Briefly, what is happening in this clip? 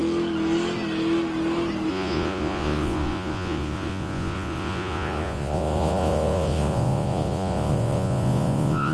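American V8 muscle car doing a burnout: the engine is held at high revs with the rear tyres spinning.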